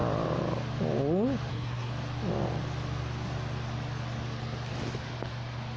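A person's voice making playful animal-like noises: a falling call, then a louder rising squeal about half a second in and a shorter one near two and a half seconds in. A steady low hum lies under it, and there is a single click about 5.2 s in.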